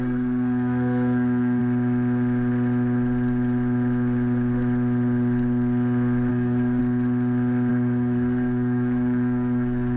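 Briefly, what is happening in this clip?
Motor and propeller of a BlueWing RC flying wing running at a steady, even pitch, picked up by the camera mounted on the plane. It is a loud, constant drone made of several tones.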